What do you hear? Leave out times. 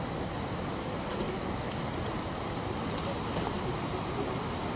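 Steady rush of water from a waterfall, an even hiss with a few faint ticks over it.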